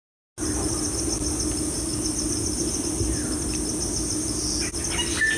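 After a brief silence, a steady high-pitched chirring like crickets sets in over a low steady hum, with a few short falling chirps near the end.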